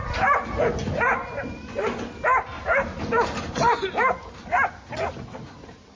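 Working sheepdog barking in a rapid series, about two barks a second, while sheep are pushed along a yard race. The barking stops about five and a half seconds in.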